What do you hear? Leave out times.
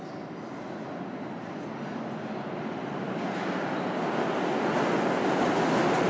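New York City subway train running along the station track.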